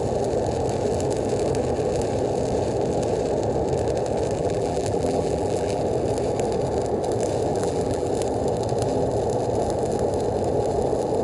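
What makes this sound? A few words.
welding arc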